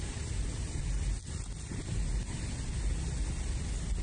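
Steady, loud hiss with a low rumble underneath and no separate events: outdoor background noise.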